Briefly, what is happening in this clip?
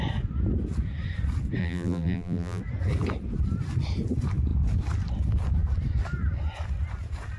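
Wind buffeting the phone's microphone with an uneven low rumble, with birds calling now and then over it.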